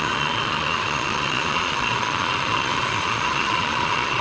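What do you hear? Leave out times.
Lockheed L-1011 TriStar's Rolls-Royce RB211 turbofan engines running steadily on the ground, a jet roar with a high whine.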